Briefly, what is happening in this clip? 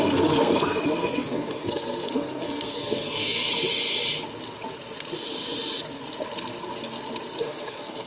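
A scuba diver breathing through a regulator, heard underwater: a hissing draw of air on each inhale, and a rumble of bubbles on each exhale, in a slow cycle of about three breaths.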